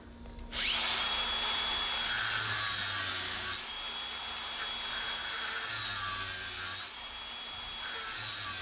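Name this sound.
angle grinder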